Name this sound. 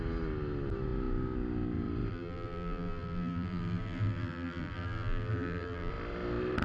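motorcycle engine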